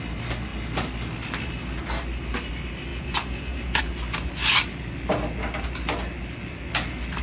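Scattered light clicks, knocks and rustles of a person moving about on foot, louder about three and a half to four and a half seconds in, over a steady low hum.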